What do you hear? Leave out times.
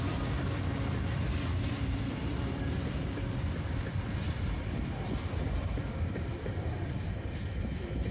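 TasRail diesel-electric locomotives TR05 and TR06 hauling a freight train.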